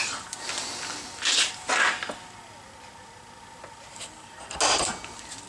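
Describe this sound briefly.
Metal hand tools knocking and clinking on a wooden workbench while an aluminum plate is marked out with a combination square and a scriber.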